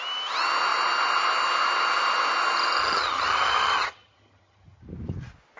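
Cordless drill boring a pilot hole into wood: the motor whines up to speed, runs steadily for about three seconds with a brief wobble in pitch, and stops about three and a half seconds in. A dull thump follows about a second later.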